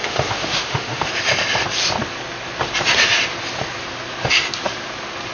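Soft breathy hisses, a few times, among small clicks and rustles.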